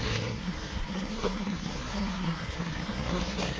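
Motor scooter engine running steadily at cruising speed, with wind and road noise over the microphone while riding.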